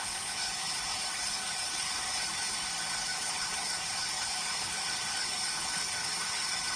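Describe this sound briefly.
Losmandy GM811G equatorial mount slewing under its motor drive.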